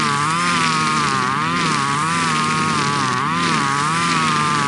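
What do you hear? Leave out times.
Husqvarna 542RBS 42cc two-stroke backpack brush cutter running at high revs while cutting tall grass with square 2.4 mm trimmer line.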